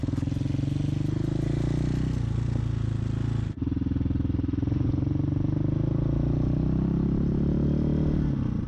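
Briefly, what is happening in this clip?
Hawk 250 dual-sport motorcycle's single-cylinder four-stroke engine running on the move, its pitch rising and falling with throttle and gear changes.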